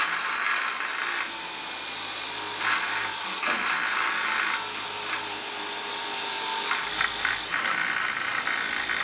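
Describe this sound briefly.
Bench grinder's wire wheel scouring rust and scale off an antique steel axe head: a continuous scratchy rasp over the motor's steady hum, swelling and easing in turns as the head is pressed against the wheel and shifted.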